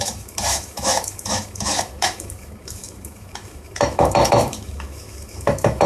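Wooden spatula scraping roasted moong dal grains off a wire-mesh strainer into a steel mixer jar, in a run of short, light scrapes. About three and a half seconds in, and again near the end, louder metal clatter comes from the strainer knocking against the steel jar.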